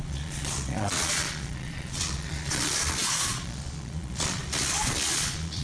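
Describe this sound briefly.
Brief swishing sounds of a man's breath and movement, about ten in quick succession, as he throws karate strikes and turns, over a steady low hum.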